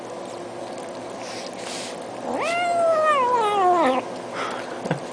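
A domestic cat meows once: one long meow that rises sharply and then slides slowly down in pitch. A steady hum runs underneath, and two soft knocks come near the end.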